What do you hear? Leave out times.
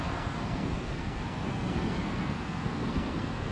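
Wind buffeting the microphone over the steady wash of surf breaking on the shore.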